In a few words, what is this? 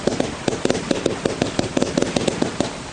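firework cake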